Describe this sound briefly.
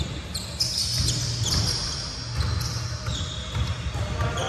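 A basketball bouncing on a hardwood gym floor, with repeated dull thumps and many short, high-pitched squeaks of sneakers on the wood during play.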